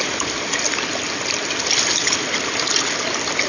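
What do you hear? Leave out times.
Shallow water streaming and trickling over mossy stones, broken by scattered small splashes and knocks as a pole is worked among the stones.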